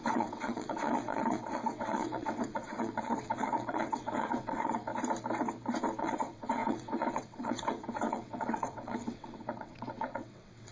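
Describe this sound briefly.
A Sloan FlushMate plastic cartridge being turned by hand into a pressure-assist toilet tank, giving a rapid run of clicks and scrapes from the plastic threads.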